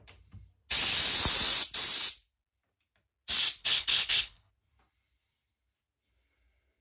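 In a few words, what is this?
spray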